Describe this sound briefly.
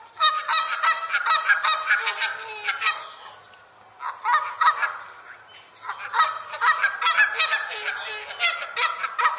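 Geese honking in bouts of rapid, repeated honks.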